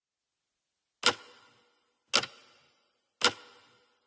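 Three sharp, evenly spaced clicks a little over a second apart, each with a short ringing tail.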